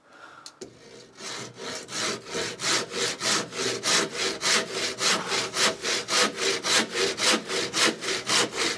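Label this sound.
hand saw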